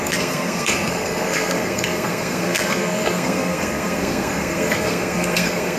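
Chewing and wet mouth smacks of someone eating rice with chicken liver curry by hand: scattered short sticky clicks, the loudest just before the end, over a steady faint hum.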